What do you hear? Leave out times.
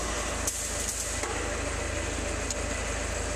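Small hammer tapping a flat tool wedged under the rim of a car's front-hub grease cap, prying the cap off the wheel hub. The taps come irregularly, singly and in quick clusters.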